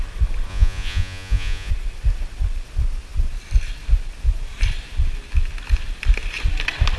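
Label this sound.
footsteps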